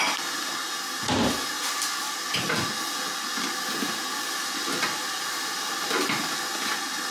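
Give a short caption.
A few light clicks and knocks as the blender cup is handled.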